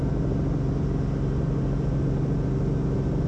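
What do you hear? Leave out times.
Helicopter running with a steady, loud drone of even tones.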